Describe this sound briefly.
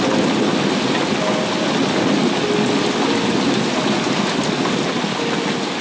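Heavy rain falling steadily.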